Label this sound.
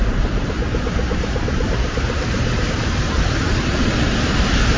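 traffic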